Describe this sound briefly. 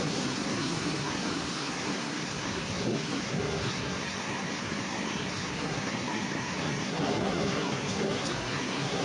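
Very heavy rain falling in a thunderstorm, a dense, steady hiss of downpour.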